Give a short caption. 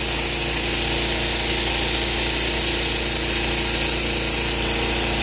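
The 459 cc SUA 460 petrol engine of an Aipower APW 4400 high-pressure washer running steadily, its note shifting several times, with a steady hiss.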